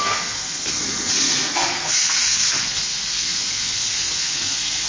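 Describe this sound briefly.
Pneumatic popcorn cup sealing machine running: a steady hiss of compressed air.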